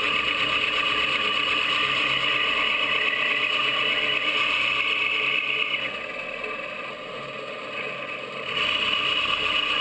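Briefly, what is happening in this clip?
Milling machine running.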